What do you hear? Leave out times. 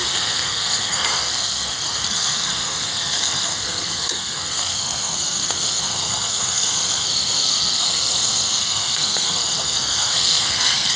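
Meat curry sizzling in a frying pan on a portable gas stove, a steady hiss, as it is stirred with a spoon that clicks sharply against the pan a few times.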